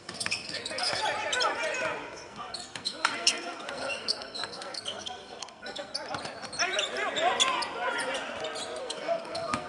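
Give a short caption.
Basketball game sound in a gym: a ball bouncing on the hardwood court, with players' and spectators' voices in the background.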